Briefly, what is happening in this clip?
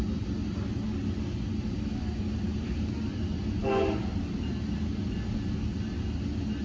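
Steady rumble of a Tri-Rail passenger coach riding along the track, heard from inside the car.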